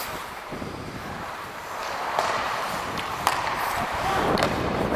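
Ice hockey skates scraping and carving the ice during fast skating, heard from a helmet-mounted camera with wind rushing over its microphone. A few sharp clacks stand out, typical of sticks or a puck on the ice.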